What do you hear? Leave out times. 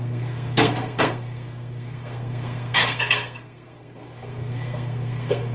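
Dishes and dish racks clattering in a commercial dish room: scattered sharp knocks.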